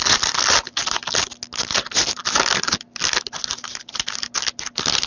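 Plastic wrapper of a hockey card pack being torn open and crinkled by hand: a continuous, irregular crackling and rustling.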